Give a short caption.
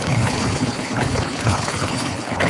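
Mountain bike riding down a dry dirt trail: knobby tyres rolling over dirt and leaves, with frequent rattles and knocks from the bike over bumps.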